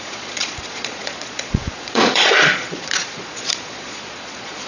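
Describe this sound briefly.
Hard drive being slid into a drive bay of a Synology DiskStation DS413j's metal drive cage.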